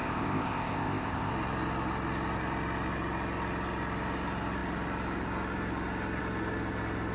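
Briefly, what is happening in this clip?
Portable sawmill engine running steadily below full throttle, driving a sanding disc across a macrocarpa slab: a constant machine hum with several steady tones.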